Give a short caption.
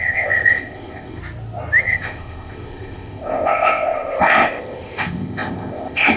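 Small dog, a Lhasa Apso, barking in quick runs of sharp barks with pauses between.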